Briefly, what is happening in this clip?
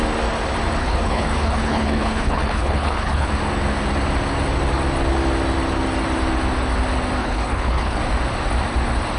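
Vaillant aroTHERM Plus 7 kW air-source heat pump outdoor unit running up close.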